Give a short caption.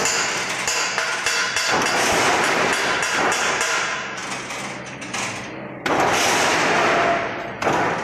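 Crimped wire mesh machine running.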